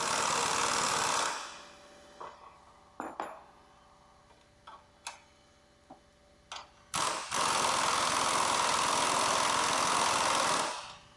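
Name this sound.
impact wrench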